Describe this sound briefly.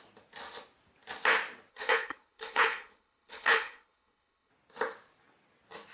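Kitchen knife chopping green onion on a wooden cutting board.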